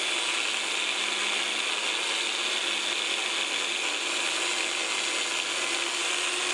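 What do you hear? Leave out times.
Angle grinder clamped to a workbench as a homemade milling jig, its abrasive cut-off disc grinding into a steel channel: a loud, steady, hissing grind over the motor's whine. The whine drops in pitch and rises again several times as the steel is pressed into the disc and eased off.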